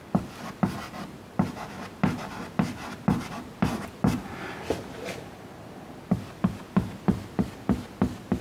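Chalk tapping and scratching on a blackboard as a word and an arrow are written: a run of short sharp taps, about two or three a second, with a brief pause about five seconds in.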